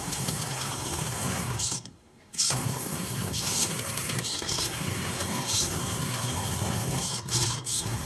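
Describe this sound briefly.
Small electric gear motors of a TECHING DM518 metal robot kit driving its steel chain tracks, a mechanical whirring and clattering that stops and starts again many times as it is steered.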